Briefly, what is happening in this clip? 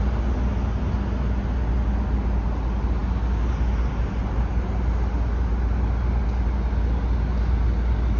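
Road traffic: a steady low rumble of engines and tyres with a constant engine hum.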